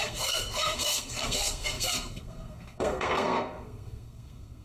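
Hand bone saw cutting through lamb bone: about five quick rasping back-and-forth strokes. About three seconds in, a sharp knock and a brief rattle as the metal saw is set down on the wooden butcher block.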